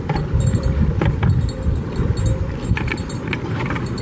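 Wind rumbling on a phone microphone, with several short sharp clicks and knocks scattered through, about a second in and around three seconds in.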